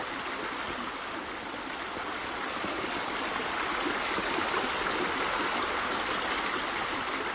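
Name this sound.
water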